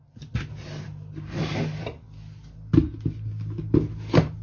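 Plastic blender lid and jar being handled and fitted onto the blender's base: a soft scraping and rubbing, then three sharp plastic knocks in the second half as the jar is seated, over a low steady hum.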